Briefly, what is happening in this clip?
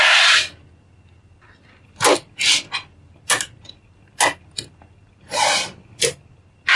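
Small magnetic balls clicking and rattling against one another in short irregular bursts, with single sharp clicks and pauses between them.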